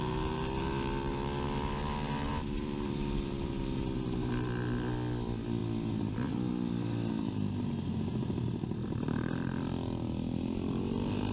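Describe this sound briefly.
Onboard sound of a stock 140cc pit bike's single-cylinder four-stroke engine under race use. The revs climb repeatedly through the gears and drop off for corners.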